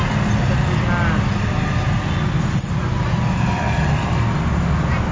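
Steady street traffic, mostly motorcycle engines running past, with a low continuous rumble.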